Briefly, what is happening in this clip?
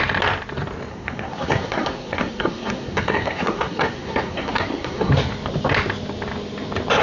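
Irregular light metallic clicks and rattles as needle-nose vise grips and a steel cable eye bolt are worked against the chain connector bracket inside a slide-out wall column, freeing the eye bolt.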